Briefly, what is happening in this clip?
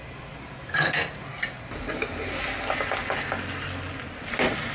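Egg, shredded cabbage and carrot patties sizzling in a two-cup nonstick frying pan. A spatula knocks sharply against the pan as the patties are flipped.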